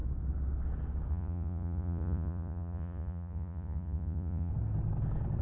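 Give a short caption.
A steady low rumble.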